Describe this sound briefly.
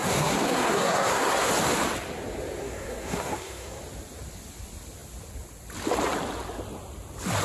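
Small waves breaking and washing up a sandy beach.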